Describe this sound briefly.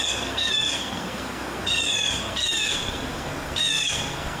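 A bird giving short calls, about ten in all, several in quick pairs.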